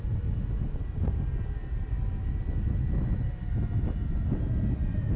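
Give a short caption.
Strong wind buffeting the microphone: a loud, steady low rumble that surges and eases without a break.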